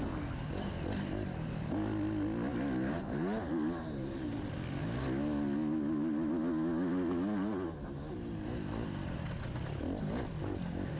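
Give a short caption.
Motocross bike engine heard from a camera mounted on the bike, revving up and falling back again and again as the rider works the throttle through the gears around a dirt track.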